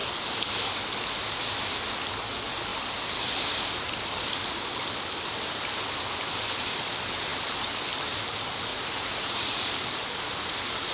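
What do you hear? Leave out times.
Shallow rocky stream running over stones: a steady babble of water.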